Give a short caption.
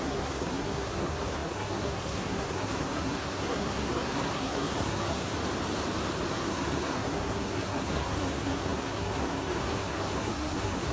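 Whitewater in a fast river current, rushing steadily and loudly close by.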